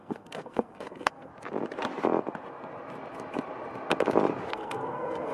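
Hand snips cutting a sheet of dark roofing membrane: a quick run of sharp snips and crackles, then the sheet rustling and scraping as it is handled towards the end.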